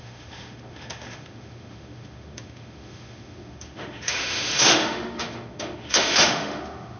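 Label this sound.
drill driver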